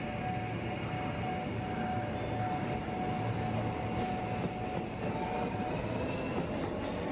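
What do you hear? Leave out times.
Keio Line electric commuter train pulling away.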